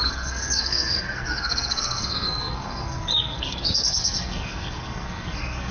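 Several songbirds singing, with rapid trills and chirps, over a steady low background rumble. A faint whine rises and then falls in pitch during the first few seconds.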